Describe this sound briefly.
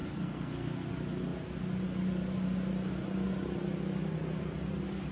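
A steady low mechanical hum under a constant high hiss.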